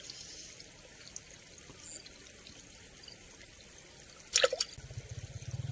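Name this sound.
ambience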